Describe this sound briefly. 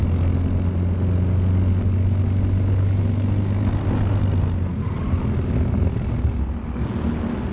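Briggs & Stratton LO206 single-cylinder four-stroke kart engine running hard on track.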